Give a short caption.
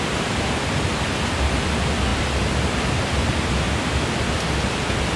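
Shallow river rushing over rocks: a steady noise of running water.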